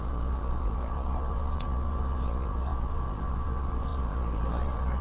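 Wind rumbling on the microphone under a steady hum, with faint high bird chirps now and then and one sharp click about one and a half seconds in.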